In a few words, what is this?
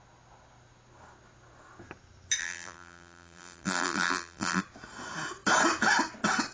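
cough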